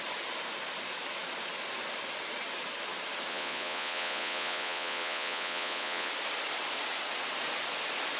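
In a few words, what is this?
waterfall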